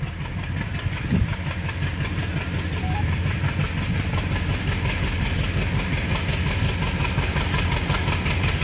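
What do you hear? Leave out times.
WDG3A diesel locomotive, with an ALCO 251 turbocharged diesel engine, chugging steadily as it hauls a passenger train past.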